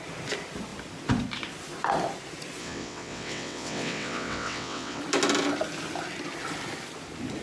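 Fresh milk poured from a steel milking vessel into a can, with a few sharp knocks, the loudest about one and a half seconds in.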